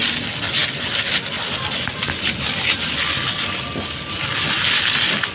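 Thin plastic carrier bag and old plastic wrappers rustling and crinkling as they are handled, with a few sharp crackles.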